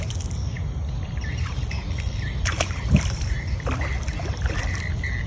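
A hooked fish splashing at the river surface where the fishing line enters the water, with a couple of brief splashes about two and a half and three seconds in, over a steady low rumble.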